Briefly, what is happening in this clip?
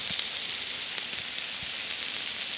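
Food frying in a long-handled pan set on campfire coals. Handling noises and a few knocks come first.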